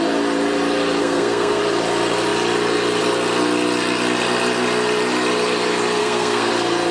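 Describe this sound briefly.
A few faint clicks.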